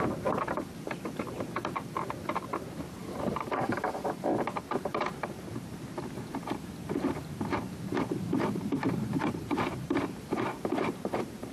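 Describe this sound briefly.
Light, irregular clicks and taps of hardware and hands working on a plastic kayak's fittings. They come in clusters.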